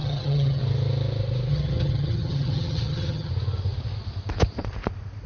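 A motor vehicle's engine running close by, loudest near the start and fading as it moves off. A few sharp clacks come about three-quarters of the way through.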